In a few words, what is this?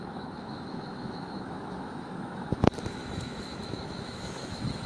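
background noise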